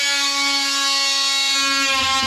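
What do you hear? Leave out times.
Cordless oscillating multi-tool buzzing steadily as its blade plunges and saws through drywall along a marked line.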